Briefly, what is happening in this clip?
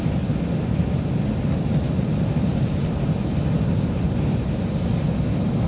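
Running noise heard inside a JR West 700 series Shinkansen car at speed.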